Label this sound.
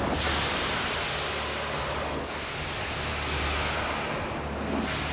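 rushing noise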